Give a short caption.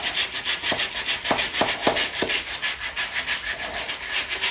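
Sandpaper on a hand sanding block scraping back and forth over cured body filler on a Chevy C10 cab seam, in quick even strokes. The strokes come in several bursts with short pauses between them. This is the first coat of filler being block-sanded down to show the low spots.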